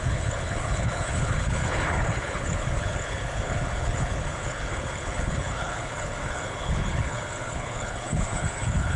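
Indian Railways WAG-12 twin-section electric freight locomotive running, heard as an uneven low rumble with faint steady whining tones above it.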